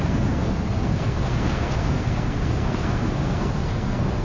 Lithuania, Nemeiksciai, at the dam
spring waters are furiuos